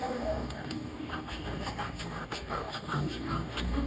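Jeweller's hand file scraping across the bezel of a gold band in quick repeated strokes, about four a second, flattening the bezel wall so it bends down evenly when the baguette stone is set.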